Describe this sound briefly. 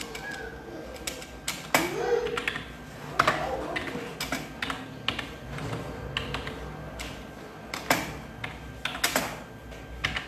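Irregular clicking of typing on a keyboard, a few keystrokes at a time.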